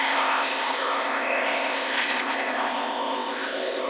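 Fire-sport portable fire pump's petrol engine running at steady high revs, pumping water into the attack hoses. Its note drifts slightly upward.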